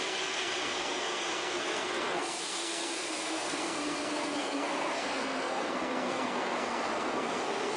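Kyiv metro train at the platform closing its doors, with a sudden hiss of air about two and a half seconds in, then pulling away. Under the constant station noise a motor whine drops slowly and then rises over the last four seconds as the train gets moving.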